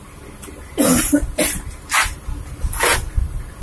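A person coughing four times, short sharp coughs spread over about two seconds.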